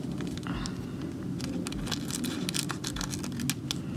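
Small scissors snipping through a sheet of thin nail transfer foil, with the foil crinkling as it is handled: a quick irregular run of sharp snips and crackles.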